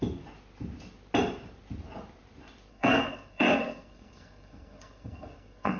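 Stone pestle knocking and grinding in a cobek, an Indonesian stone mortar, as it mashes and mixes a wet bumbu spice paste. Irregular knocks, roughly one or two a second, the two loudest about three and three and a half seconds in.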